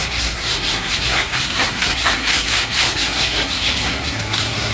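Handheld whiteboard duster wiping marker off a whiteboard in quick back-and-forth strokes: a rapid series of rubbing swishes, about three or four a second.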